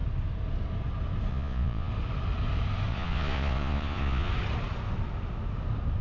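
A three-wheeled motorcycle passing in the opposite lane, its engine swelling to a peak about three seconds in and then fading. Under it runs a steady low rumble of wind on the microphone of a moving bicycle.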